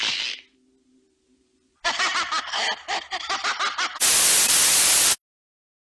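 A monster deer head's cackling, laugh-like voice, rapid pulses for about two seconds, preceded by a faint low hum and a short hiss. Near the end a burst of loud TV static cuts in and stops abruptly.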